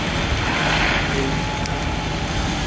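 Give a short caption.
Fire pump engine running steadily under the rushing hiss of a compressed air foam hose stream being discharged onto a burning car.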